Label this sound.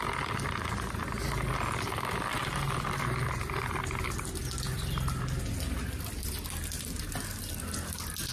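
toy car wheels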